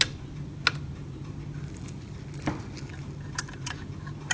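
A few faint, irregular light clicks from the brass calendar mechanism of a double pendulum clock being handled, over a low steady hum. No release follows: the calendar has locked up instead of dropping back.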